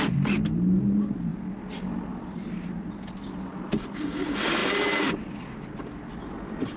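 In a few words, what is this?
drill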